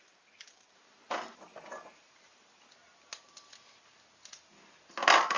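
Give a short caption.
Chestnuts clattering and knocking against metal and enamel bowls as they are handled.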